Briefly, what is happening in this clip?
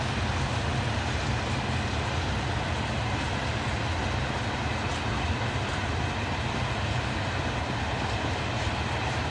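Steady noise of a long rake of railway hopper wagons rolling past, wheels running on the rails.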